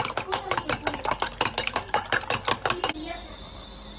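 Knife chopping quickly through pollock roe on a cutting board, about nine sharp taps a second, stopping abruptly about three seconds in. Then a faint steady hiss with a thin high whine from a frying pan heating on an induction hob.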